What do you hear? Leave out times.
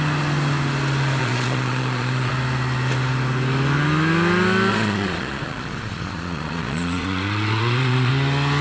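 The snowmobile engine and propeller of a homebuilt ultralight seaplane running hard for takeoff.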